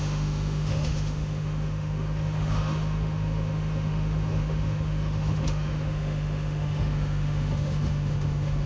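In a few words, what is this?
car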